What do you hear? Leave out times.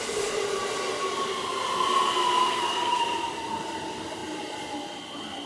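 An electric train slows down: the whine of its traction motors falls steadily in pitch over the rumble of the wheels on the rails.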